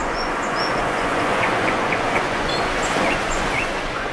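Outdoor ambience: small birds chirping and whistling in short, scattered calls over a steady rushing hiss.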